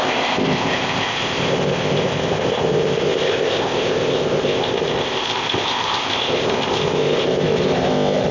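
Bajaj CT100's single-cylinder four-stroke engine running while riding. Its steady note drops back about four and a half seconds in, then climbs again as the bike speeds up.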